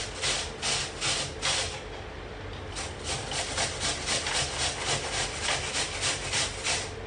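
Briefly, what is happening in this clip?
A peeled apple grated on the coarse side of a metal box grater.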